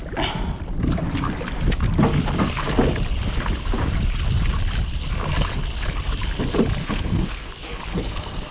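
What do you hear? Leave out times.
Wind buffeting the microphone, with choppy water slapping irregularly against the hull of a small boat.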